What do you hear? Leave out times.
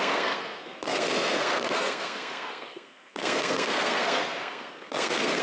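A 50-shot firework barrage cake (Cube Fireworks 702 Crusader) firing.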